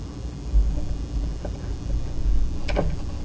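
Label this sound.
vise handling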